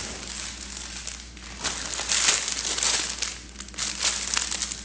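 Plastic packaging crinkling and rustling as it is handled and opened, loudest near the middle.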